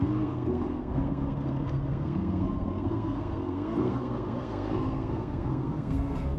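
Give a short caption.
Off-road motorcycle engine running while riding, the revs rising and falling as the throttle opens and closes.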